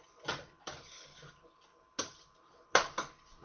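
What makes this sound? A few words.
spoon and pot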